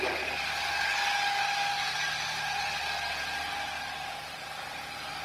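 Large vehicle's engine running steadily, a low drone with a steady whine on top; it eases off slightly about two thirds of the way through.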